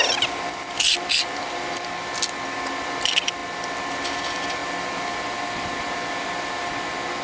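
A few short rustling, scraping bursts from gloved hands handling the motor's wires, over a steady hum of several pitches.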